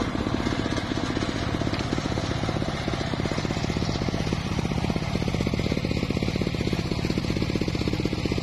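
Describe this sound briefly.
Engine of a homemade circular sawmill running with a fast, rattling beat.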